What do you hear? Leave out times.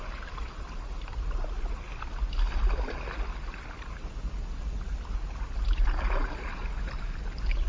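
Kayak paddle strokes in calm river water.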